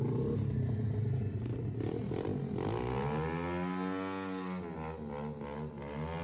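SSR pit bike's single-cylinder engine running steadily, then revved hard about two and a half seconds in. The pitch swells up and sinks back, then climbs again near the end, as the rider holds the bike against a wall and spins the rear wheel for a burnout.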